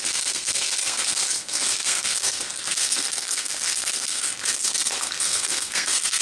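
Clear plastic packaging crinkling and crackling steadily as hands handle and work it open around a boxed cosmetics product.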